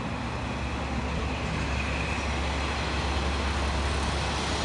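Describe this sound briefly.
A diesel railcar pulls into the platform, its engine and wheels rumbling steadily louder as it runs past.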